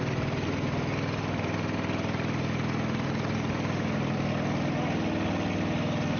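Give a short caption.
Small rabeta long-tail boat motor running steadily at cruising speed, pushing a canoe along, with water rushing along the hull.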